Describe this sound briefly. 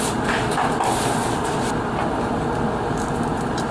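Oil heating in a cast iron skillet, a steady sizzle. After a sudden cut comes a quieter haze with bunches of short crisp rustles and clicks as shredded cabbage is handled and moved into a bowl.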